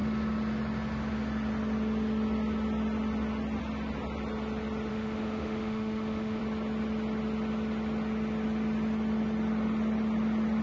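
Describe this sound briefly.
Aerial ladder fire truck's engine running steadily to drive the extended ladder, a loud constant hum with one strong low tone.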